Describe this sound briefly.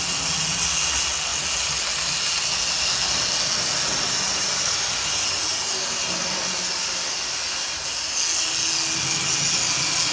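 Bachmann 4-4-0 model steam locomotive running along the track with its coaches: a steady whir from its small electric motor and wheels rolling on the rails, with no stalling or shuddering.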